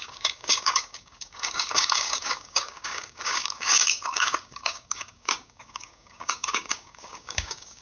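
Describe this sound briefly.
Hands handling small die-cast toy cars and a cardboard toy box.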